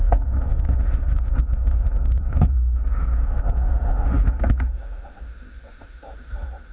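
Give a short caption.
A Cannondale Gemini mountain bike ridden over gravel, heard from a frame-mounted camera: low wind rumble on the microphone, gravel crunch, and rattling knocks from the bike.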